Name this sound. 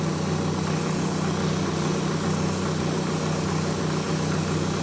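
finishing machine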